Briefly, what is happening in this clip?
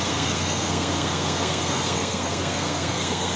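Heavy machinery running steadily: a constant deep hum under an even wash of mechanical noise, with no change in pace.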